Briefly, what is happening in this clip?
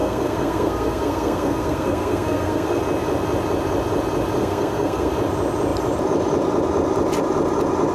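Scale RC excavator's track drive motors and track links running as it crawls along a trailer deck: a steady whirring, fast rattling clatter.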